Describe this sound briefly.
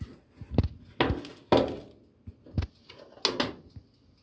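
Metal baking tray scraping and knocking against the rack of a countertop electric oven as it is pulled out: a few separate clanks and short scrapes.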